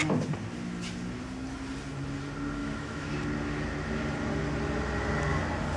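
Steady low mechanical hum of a running motor, growing slightly louder about halfway through, with a sharp knock about a quarter second in and a lighter one about a second in.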